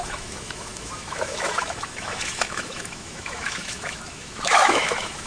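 A hand groping through shallow water, with small trickling and sloshing sounds and a louder splash about four seconds in.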